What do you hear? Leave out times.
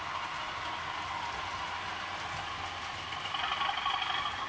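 Model freight train's wagon wheels running and clattering over the track and pointwork.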